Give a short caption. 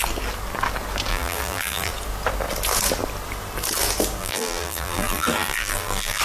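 Close-miked eating sounds: a plastic spoon scraping and clicking against a stainless-steel pot as mixed rice is scooped up, with chewing between mouthfuls.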